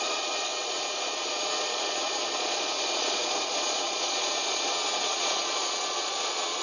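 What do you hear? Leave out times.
Small homemade jet engine running steadily on its test stand: a loud, even rushing noise with a high turbine whine that drifts slowly lower in pitch.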